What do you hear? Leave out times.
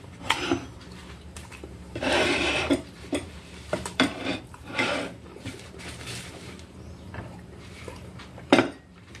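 Close-up eating sounds: chewing on a toasted sandwich, with scattered clicks and knocks from a plastic juice bottle and plate being handled.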